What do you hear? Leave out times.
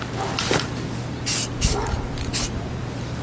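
Scattered light clicks, clinks and rustles of spray-paint cans, caps and Play-Doh tubs being picked up and handled on grass and cardboard.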